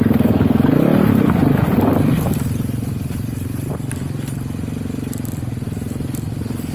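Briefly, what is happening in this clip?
GPX Moto FSE300R dirt bike engine running steadily while riding.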